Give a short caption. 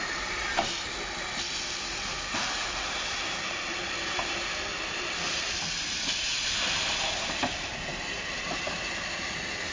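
Small steam tank locomotives shunting in a yard.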